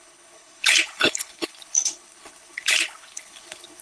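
A drop splashing into water, played back as a recorded sound sample: two short, sharp splashes about two seconds apart, with a much fainter tick between them.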